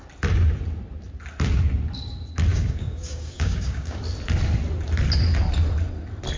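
Basketball dribbled on a hardwood gym floor, each bounce a low thud echoing in the hall, about once a second and quickening near the end. A couple of short high sneaker squeaks come in between.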